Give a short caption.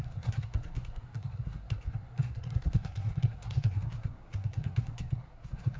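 Fast typing on a computer keyboard.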